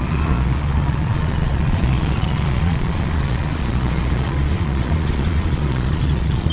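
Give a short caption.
Street traffic of motorbike scooters and tuk-tuks passing close by, a steady rumble of small engines with no let-up.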